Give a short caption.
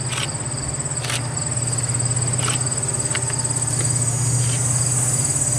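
Diesel locomotive engine drone, low and steady, growing louder as the Northshore Mining train approaches. Insects, crickets among them, buzz steadily in high pitch, with scattered sharp clicks.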